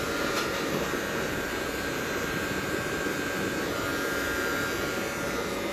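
Wahl electric hair clipper running steadily while cutting a fade on the side of the head.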